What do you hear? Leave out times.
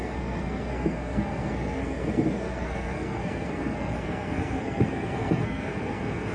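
Tokyo Metro 05 series subway train running at speed through a tunnel, heard from inside the car.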